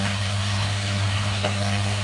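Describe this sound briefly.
Diced chicken frying in a pan with a steady sizzle, a wooden spatula stirring it and now and then knocking against the pan, over a steady low hum.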